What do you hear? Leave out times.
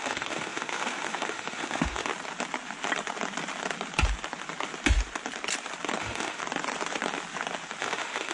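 Short-handled axe splitting wet sticks on a wooden stump: about fifteen sharp knocks at an uneven pace.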